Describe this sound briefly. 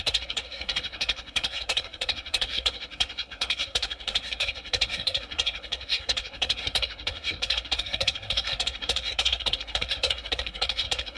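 1929 McCormick-Deering tractor's four-cylinder engine idling steadily, with an even, rapid exhaust beat.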